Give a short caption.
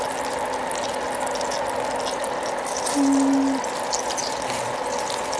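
Butter sizzling as it melts and foams in a hot stainless-steel pan on an induction burner, a steady fizzing with fine crackles.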